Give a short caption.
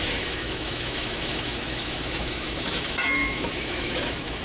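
Food sizzling softly in a cast iron skillet with the heat off, while a spatula scrapes the pan and clinks against a plate several times as the fried potatoes, chicken and bacon are scooped out.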